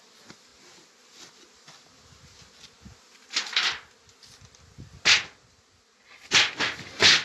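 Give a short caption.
Honeybees buzzing steadily around open wooden hives.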